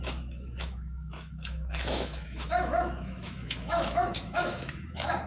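A dog barking in a quick run of short, repeated barks starting about two seconds in. Before that come soft mouth clicks from eating.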